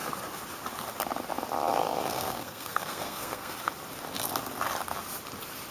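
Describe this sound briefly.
Rubber-gloved hand rubbing and squeezing a pummelo in its plastic mesh bag: rustling and scraping.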